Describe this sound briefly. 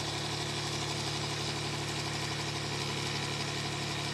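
Small 18 HP tractor engine running steadily, turning a generator armature on a stand through its PTO shaft and belt pulley.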